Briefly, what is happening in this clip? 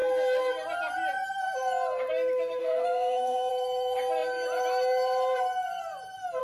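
Two conch shells (shankha) blown together in long held notes, one on a steady lower tone and the other arching up and down in pitch.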